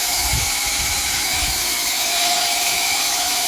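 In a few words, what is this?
sheep shears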